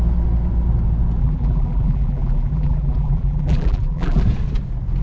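Car driving along: a steady low rumble of engine and road noise, with two short rushes of noise about three and a half and four seconds in.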